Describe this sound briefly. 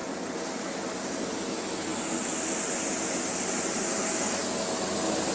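High-expansion foam generator discharging foam.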